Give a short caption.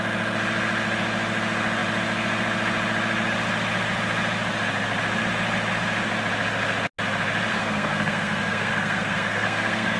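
Truck-mounted forklift's engine running steadily at idle.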